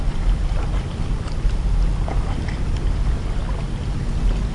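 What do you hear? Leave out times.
Kayak paddling: the paddle blades dip in on alternate sides with light splashes and drips of water, over a steady low rumble.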